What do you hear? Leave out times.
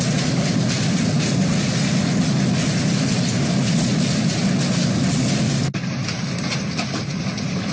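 Hailstorm: hailstones pelting windows and the ground in a dense, continuous clatter over a steady roar.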